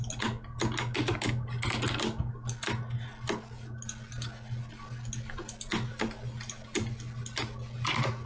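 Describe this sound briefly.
Computer keyboard keys and mouse clicking in irregular bursts, over a faint, steady low hum.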